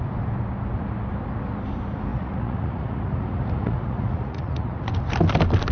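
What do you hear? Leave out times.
A sand bass being brought in and landed on a kayak.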